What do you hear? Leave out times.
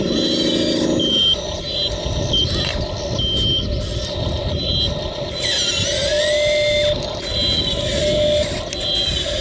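Small electric motors and gearing of a remote-control model excavator whining in short spurts as the boom, bucket and swing are worked, each whine starting and stopping with the controls, over a rough grinding undertone.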